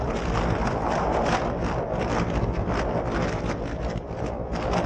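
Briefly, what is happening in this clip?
Wind buffeting the microphone of a Polaris RZR 900 side-by-side as it drives across sand, with the vehicle's running noise underneath.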